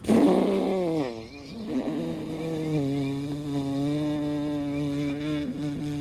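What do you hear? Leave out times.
A man's long drawn-out groan of frustration.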